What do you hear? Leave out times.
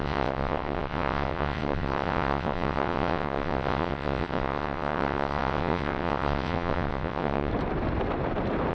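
Heavy wind noise on the microphone of a moving vehicle, a dense, steady rush with the vehicle's running and road noise beneath it.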